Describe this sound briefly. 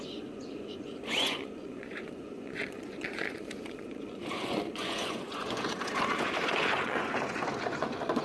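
Scratch-built RC rollback tow truck driving over loose gravel.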